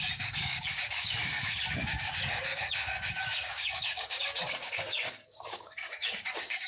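Dogs panting close by, the panting fading about five seconds in, with many short, high, falling bird chirps throughout.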